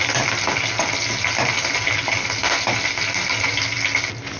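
Tempering of mustard seeds, green chillies and green coriander sizzling in hot oil in a pan as it is sautéed with a spoon, with scattered clicks and taps of the spoon against the pan. The sizzling drops away near the end.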